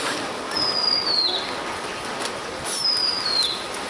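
Crinkly rustling of a large bundle of folded silver foil being handled, with many small crackles. A high, falling whistled call, a bird's, comes twice over it, about two seconds apart.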